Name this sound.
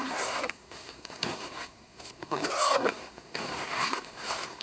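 zipper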